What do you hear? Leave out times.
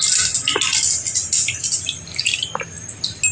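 Hand washing a bowlful of small freshwater fish in water in a steel bowl: faint, irregular splashes, drips and wet squelches as the fish are stirred and lifted.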